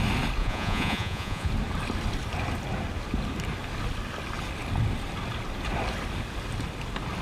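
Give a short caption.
River water rushing and splashing against an inflatable raft as the paddlers take forward strokes.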